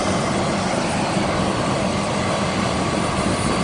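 Medical helicopter's turbine engine running on the ground: a steady rush of noise with a faint high whine, unchanging throughout.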